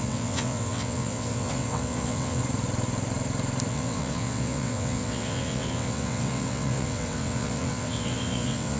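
A motorcycle engine and a car engine running steadily at low speed as both crawl through thick mud, with a few faint clicks in the first two seconds.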